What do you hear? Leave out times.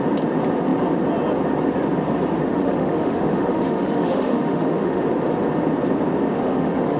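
Steady cabin noise of an Airbus A320-214 in cruise: the jet engines and rushing airflow, heard from inside the cabin at a window seat.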